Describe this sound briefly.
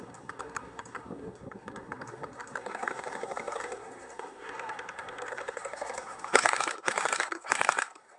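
Airsoft guns firing on full auto: rapid rattling bursts.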